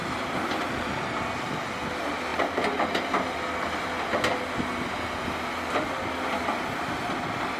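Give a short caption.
Caterpillar 320D hydraulic excavator working: its diesel engine and hydraulics run steadily as the bucket digs and lifts soil and rock. A few sharp clanks come through.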